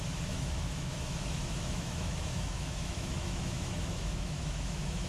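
Inside a semi-truck's cab at highway speed in heavy rain: the diesel engine and tyres make a steady low rumble, under an even hiss of rain and road spray.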